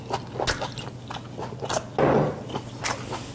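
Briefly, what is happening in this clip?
Close-miked chewing of rubbery sea hare meat: a steady run of small wet clicks and smacks as the chewy flesh is worked between the teeth.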